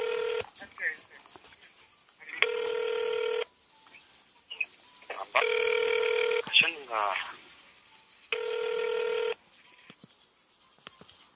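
Telephone ringback tone: a steady tone about a second long, sounding four times, one every three seconds, while an outgoing call rings unanswered. A child's voice is heard briefly between the third and fourth tones.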